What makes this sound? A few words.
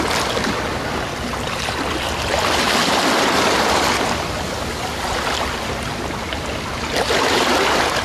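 waves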